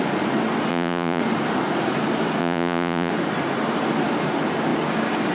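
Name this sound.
rowing machine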